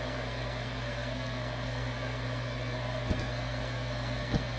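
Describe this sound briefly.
Seagate Barracuda ES.2 ST31000640SS 1TB 7200 rpm hard drive spinning with a steady hum.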